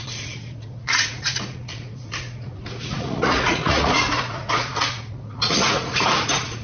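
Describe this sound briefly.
Kitchen handling noises: irregular sharp clicks and taps as utensils and baking tins are handled, over a steady low hum.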